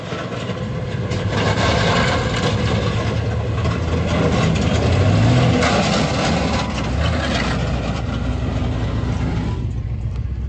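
A lowered square-body Chevrolet pickup drives past close by. Its engine and exhaust grow louder as it approaches, the engine note rises briefly as it passes nearest, and the sound then falls away.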